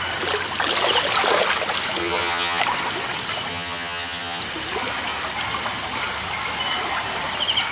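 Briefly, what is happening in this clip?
Steady rush of running water pouring from a water outlet over rocks, with a few short insect chirps on top.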